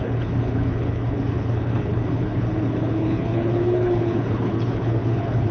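Steady low outdoor rumble with faint, distant voices.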